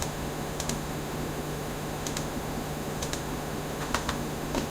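Computer mouse buttons clicking, about six short, sharp clicks at uneven intervals, over a faint steady hiss.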